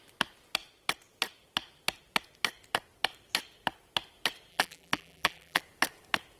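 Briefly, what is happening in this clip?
Fixed-blade knife chopping into the side of a wooden stick held upright on a stump.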